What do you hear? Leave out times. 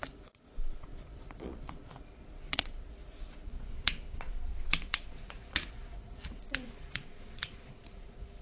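Sharp little clicks and light scraping of a plastic opening pick and fingers working along a smartphone's edge.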